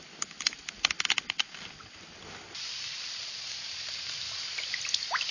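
A quick run of sharp plastic clicks as a small camera clamp mount is fastened and handled. A little under two and a half seconds in, this gives way to the steady rush of shallow creek water running over a riffle, with faint trickles.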